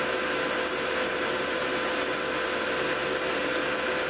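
Cooling fans blowing air through a GS-35B transmitting triode's airbox, run a little above their rated voltage to push about 102 cubic feet a minute: a steady rush of air with a constant mid-pitched tone running through it.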